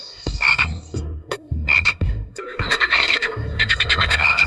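Frog croaking: two short croaks in the first two seconds, then from about three seconds in a continuous croak made of rapid, evenly spaced pulses.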